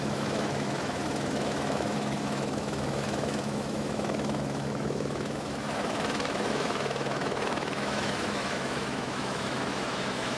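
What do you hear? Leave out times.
A steady engine drone with a low hum.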